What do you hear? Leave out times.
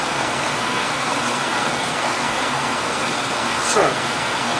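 Steady, even rushing noise of room ventilation or air handling, unchanging in level throughout.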